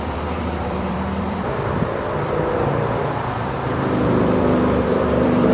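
A motor vehicle's engine running nearby, a low hum with a pitched drone that grows louder in the second half.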